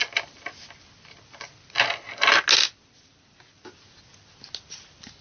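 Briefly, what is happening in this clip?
Small silver bracelet charms and beads clinking and tapping against each other as they are handled.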